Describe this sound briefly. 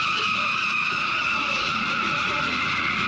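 Drift car's tyres squealing without a break as it slides, the pitch wavering slightly, with the engine running hard underneath.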